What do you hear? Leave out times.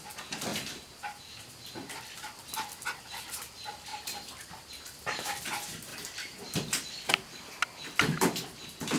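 Puppies playing: dogs whimpering and giving short barks amid the scrabbling and splashing of a puppy in a shallow plastic wading pool.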